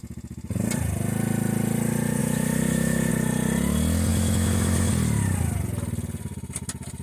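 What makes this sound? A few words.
ATV engine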